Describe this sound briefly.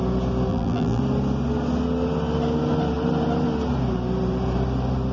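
Buses of Somerset bus 43811's engine and drivetrain heard from inside the passenger saloon while driving.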